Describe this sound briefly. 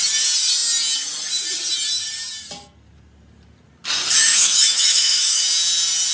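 Angle grinder with a cutting disc cutting through a rolled sheet-steel ring.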